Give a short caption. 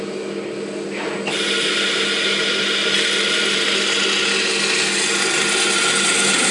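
Automatic vinyl roll lathe slitter running: a steady motor hum under a high hiss as the circular blade cuts into the spinning vinyl roll.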